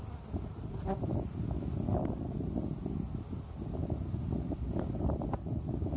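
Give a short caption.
Dense, steady buzzing of a honey bee colony on an opened hive.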